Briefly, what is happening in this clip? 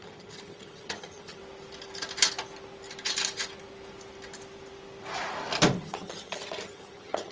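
Small metal tools and parts clinking and knocking on a workbench.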